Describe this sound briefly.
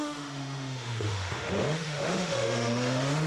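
Historic rally cars at full throttle through a stage, engines revving up and down in pitch through the gears as they pass.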